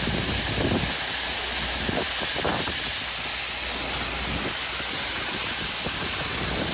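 Steady hissing rush of soybeans pouring from a grain auger into a hopper-bottom trailer, mixed with rain, over a low steady hum. A couple of brief thumps stand out about a half and two and a half seconds in.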